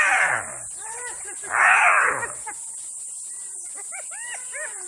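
African wild dogs and spotted hyenas calling in a fight: many short yelps and chirps that rise and fall in pitch. Two loud, harsh squealing cries stand out, one at the start and one about two seconds in.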